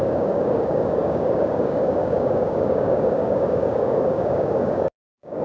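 Muddy rainwater flood stream rushing steadily through a washed-out road crossing, a dense even rush of water. The sound cuts out for a moment about four and a half seconds in, then resumes.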